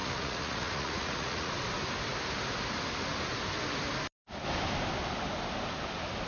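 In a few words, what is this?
stream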